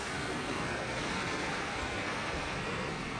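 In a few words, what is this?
ocean surf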